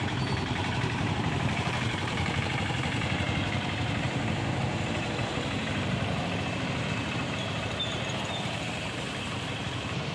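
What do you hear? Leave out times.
Auto-rickshaw and motorcycle engines running at low speed as they creep past through the puddles, a steady mix of small-engine traffic noise.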